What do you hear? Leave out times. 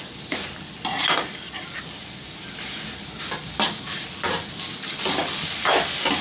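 Spatula stirring scrambled egg into fried masala in a kadai.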